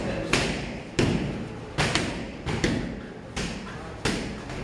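Strikes landing on Muay Thai pads and focus mitts held by training partners: sharp smacks at an uneven pace, about nine in five seconds, from several pairs working at once.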